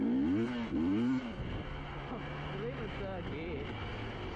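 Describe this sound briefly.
Two-stroke engine of a 2023 KTM 300 enduro dirt bike under way, its revs rising and falling again and again as it is ridden.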